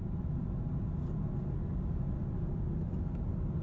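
Steady low road and tyre rumble with engine hum inside the cabin of a BMW M340i xDrive cruising at highway speed.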